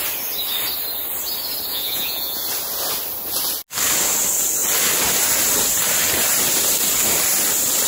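Forest ambience: a steady high insect drone over a soft even hiss, with a few faint bird calls in the first half. It cuts out abruptly twice and comes back slightly louder.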